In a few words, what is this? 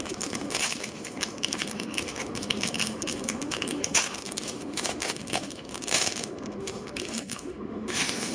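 foil wrapper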